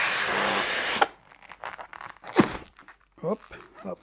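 Air hissing out through the neck of a clear latex balloon as it is pressed flat and deflated under a board, cutting off suddenly about a second in. Faint rubbing and handling sounds of the squashed latex follow.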